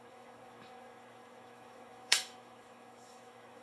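A single sharp plastic click about two and a half seconds in, from a makeup compact being snapped open, over a faint steady hum.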